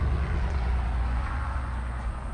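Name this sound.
car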